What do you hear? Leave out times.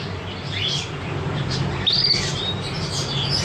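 Canary singing.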